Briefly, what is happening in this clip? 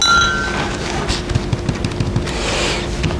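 A paintbrush put into a ceramic pot.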